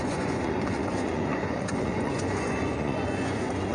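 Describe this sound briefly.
Busy street-market ambience: steady traffic noise and indistinct chatter.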